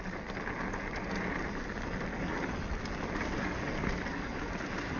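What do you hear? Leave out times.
Mountain bike riding a dirt trail: steady rolling noise from the tyres and rattling from the bike.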